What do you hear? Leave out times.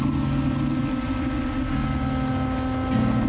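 Electric motor and propeller of an FPV flying wing whining steadily over rushing air.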